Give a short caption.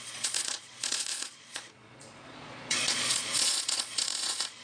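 Wire-feed welder arcing on square steel tubing: three runs of crackling sputter.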